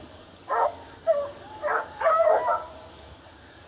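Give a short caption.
Hunting dog baying.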